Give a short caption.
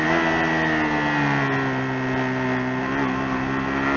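Suzuki GSX-R150's single-cylinder engine under way on a twisty road. The revs climb and fall with the throttle through the bends.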